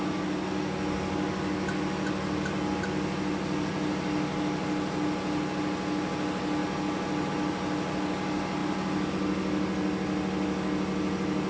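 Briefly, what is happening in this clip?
Steady drone of a ship's engine-room machinery: a low, even hum with an evenly pulsing tone above it.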